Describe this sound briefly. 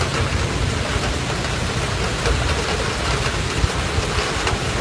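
Heavy rain falling steadily during a thunderstorm.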